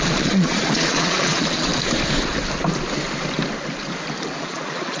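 Water rushing and lapping along the hull of a pedal-drive fishing kayak under way, with wind on the microphone. A low thump sounds about half a second in, the loudest moment, and a light click near three seconds.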